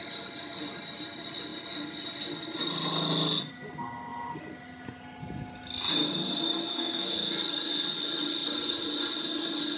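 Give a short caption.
Syil EX250 CNC lathe turning a copper-bearing aluminium alloy part: the spindle running while the tool cuts, with a steady high whine.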